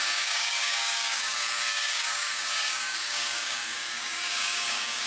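Philips OneBlade electric shaver running with a steady buzz as its blade scrapes through lathered stubble. A rasping hiss swells with each stroke across the cheek.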